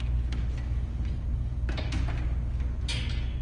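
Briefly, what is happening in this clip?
A few scattered light clicks and knocks, as of someone moving about and handling things, over a steady low hum.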